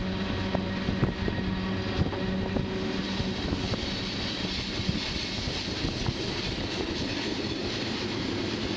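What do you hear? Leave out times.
Freight train running, heard from aboard: a steady rumble of wheels on rail with a rattling, clicking clickety-clack.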